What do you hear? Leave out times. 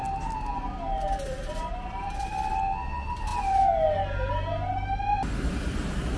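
Emergency-vehicle sirens.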